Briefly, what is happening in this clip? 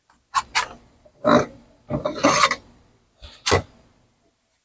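Dry wood chips scraping and rustling as they are loaded into the wood-chip loader of a Masterbuilt electric smoker, in several short bursts.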